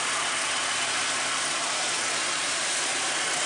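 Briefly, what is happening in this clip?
Container freight wagons rolling past at close range: a loud, steady rumble of steel wheels on the rails that goes on unbroken.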